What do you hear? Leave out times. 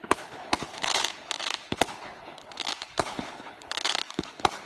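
Firework cake firing shell after shell.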